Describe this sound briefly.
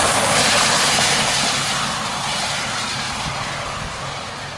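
Rescue pickup truck driving past on a wet road.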